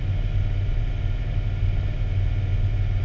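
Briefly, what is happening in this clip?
Fire engine running at highway speed, heard from inside the cab: a steady, deep engine drone with road noise.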